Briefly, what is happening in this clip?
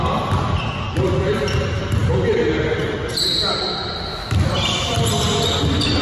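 A basketball bouncing repeatedly on a hardwood gym floor during a pickup game, with players' voices calling out over it in the large gym hall.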